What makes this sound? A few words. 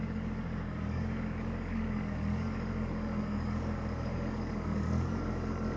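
tractor engine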